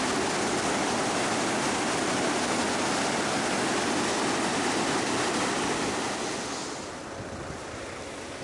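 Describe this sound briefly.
Rain-swollen floodwater rushing loudly through a churning whitewater torrent, a steady roar of water.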